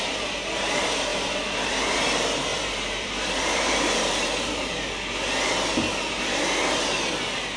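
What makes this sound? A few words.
whooshing noise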